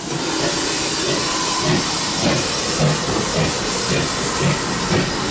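Steam train departing: steady loud steam hiss from the GWR 0-6-0 pannier tank as its train of coaches rolls past, with repeated low thumps of the coach wheels about twice a second.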